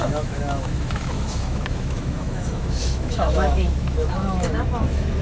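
Steady low rumble of a moving vehicle heard from inside it: engine and road noise, swelling a little past the middle. Faint voices of other people talking come through now and then.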